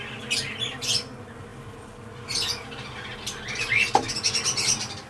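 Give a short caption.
Aviary birds chirping in short, repeated bursts, with pauses between them.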